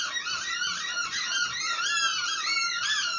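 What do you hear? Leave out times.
Squeaky dog toy squeaked over and over as a dog bites down on it: quick runs of short, high squeaks that bend up and down.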